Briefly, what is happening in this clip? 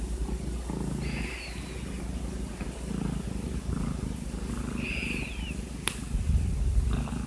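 Domestic cat purring in a low, pulsing rhythm while it kneads a blanket.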